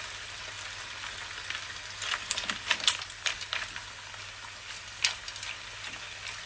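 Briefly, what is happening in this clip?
Crab legs and mussels sizzling in garlic butter in a pot on the stove.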